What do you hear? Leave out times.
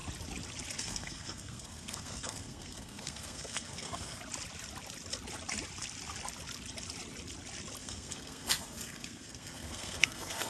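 Seawater lapping and trickling over a steady low rumble, with scattered small sharp clicks.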